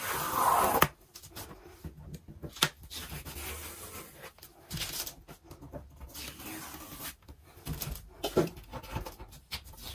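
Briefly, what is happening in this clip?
Masking tape being peeled off a Cricut cutting mat and the edge of a faux leather sheet, in irregular tearing strips of varying length with short pauses between.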